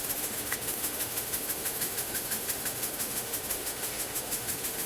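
Dried parsley shaken from a small spice jar into a container of flour: a faint, quick, even rattle of several shakes a second.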